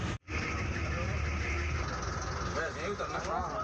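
A bus engine runs with a steady low rumble heard from inside the cabin, along with road noise. People talk over it in the second half. A brief dropout about half a second in comes from an edit.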